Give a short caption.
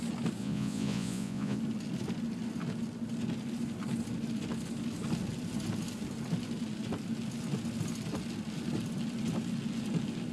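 A car driving through deep snow, heard from inside the cabin: a steady low drone from the engine and tyres, with a constant fine crackling of snow under the wheels.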